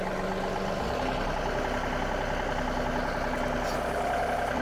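John Deere 2038R compact tractor's three-cylinder diesel engine running as it pulls a chain harrow across tilled soil. About a second in, the engine grows louder and deeper as it takes up the load.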